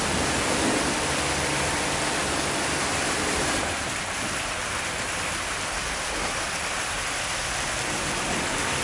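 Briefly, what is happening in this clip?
Water rushing steadily through a mill channel and splashing off wooden water wheels, a continuous noise.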